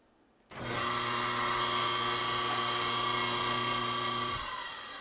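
A small electric motor appliance switches on abruptly, runs at a steady pitch with a whirring hiss for about four seconds, then switches off, its pitch sagging as it winds down.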